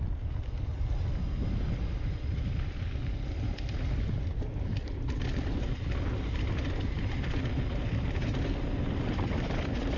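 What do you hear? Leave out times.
Wind buffeting the camera microphone, with knobby tyres rolling and rattling over a dirt trail as a Polygon Siskiu N7 mountain bike rides at speed.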